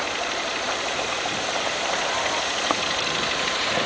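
A steady engine running, heard within even, continuous outdoor noise, with one short click about three seconds in.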